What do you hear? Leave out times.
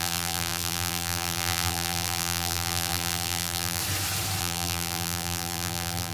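Food sizzling as it fries in hot oil in a steel wok, a steady hiss with a faint hum underneath.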